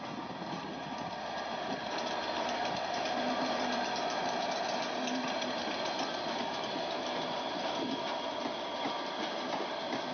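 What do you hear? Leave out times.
Locomotive-hauled passenger train passing along the platform. The locomotive's engine grows louder as it draws past.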